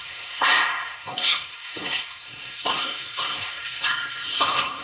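Spatula scraping and knocking against a wok while stir-frying pea eggplants and chillies, over a steady sizzle. About eight strokes, each leaving a short metallic ring from the wok; the loudest comes about half a second in.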